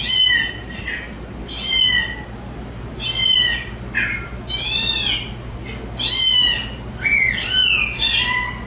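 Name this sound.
cat meow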